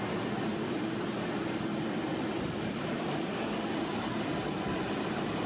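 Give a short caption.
A New York City Subway R188 train pulling into an underground station: a loud, steady rumble of wheels on rail as the cars run past.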